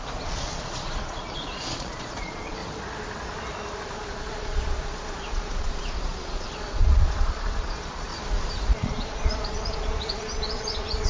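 A bee buzzing steadily in flight. There are low rumbling bumps about five and seven seconds in, and a quick run of high chirps near the end.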